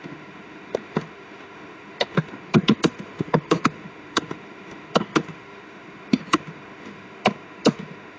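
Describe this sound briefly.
Keys being typed on a computer keyboard.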